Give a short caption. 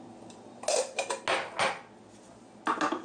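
Portafilter and glass carafe of a small home espresso machine being handled and set in place: a series of sharp clicks and knocks of metal and glass.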